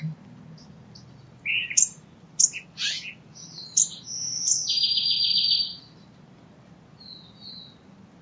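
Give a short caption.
Several birds calling.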